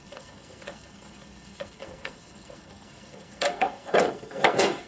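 End panel of a Stuart D4000 water still's control housing being fitted on: a few faint small clicks, then several sharp knocks and clatters about three and a half seconds in as the panel is pushed into place.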